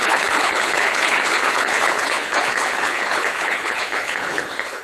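Audience applauding: dense, steady clapping that begins to die away near the end.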